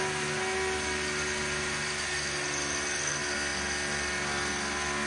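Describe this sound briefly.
Skil PWRCore cordless hammer drill boring a 13 mm masonry bit into a hollow concrete block.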